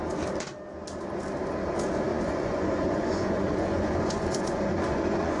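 Forge fire burning with a steady rushing noise and scattered sharp crackles. The noise dips briefly about half a second in, then grows louder.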